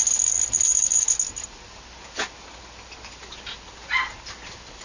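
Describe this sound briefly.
Mame shiba puppy whimpering in short, high, rising-and-falling whines.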